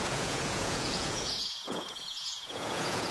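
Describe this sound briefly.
Rushing water of a waterfall and stream cascading over rocks.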